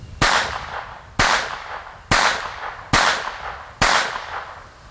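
Colt 1908 Vest Pocket pistol firing .25 ACP: six shots, roughly a second apart, the last near the end. Each shot is followed by a short echo.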